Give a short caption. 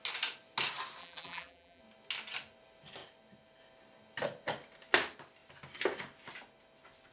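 Small pieces clicking and knocking as they are dropped into the steel bowl of an electric blade coffee grinder.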